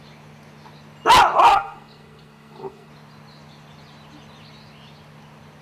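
A dog barking twice in quick succession, loud and close, over a steady low hum.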